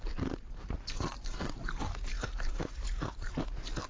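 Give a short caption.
A person chewing crushed ice.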